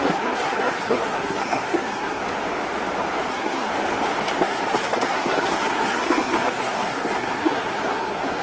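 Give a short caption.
Shallow river water rushing steadily over stones, with the irregular splashing of a large dog wading and trotting through the current.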